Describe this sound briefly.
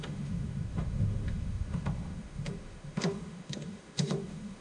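Small steel hand tools, a pick and a screwdriver, clicking, tapping and scraping irregularly against a floor jack's pump-piston circlip and spring retainer while the circlip is being pried out. A low rumble comes and goes underneath.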